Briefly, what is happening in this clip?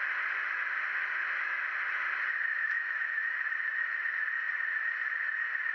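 ESU LokSound Select sound decoder playing diesel locomotive sounds through a tiny speaker in an HO scale model's cab, thin and tinny with no bass.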